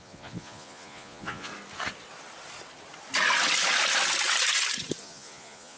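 Water gushing in a short burst of about a second and a half, after a few light clicks and knocks.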